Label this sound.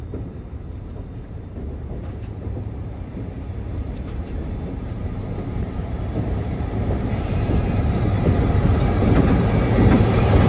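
freight train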